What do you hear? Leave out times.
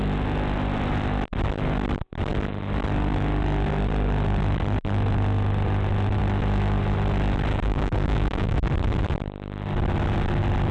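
An FPV drone's motors and propellers buzzing continuously, loud and distorted, as picked up by the onboard camera.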